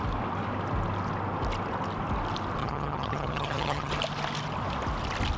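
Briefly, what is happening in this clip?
Shallow bay water sloshing and washing against shoreline rocks, with small splashes as a fish is held in the water and released.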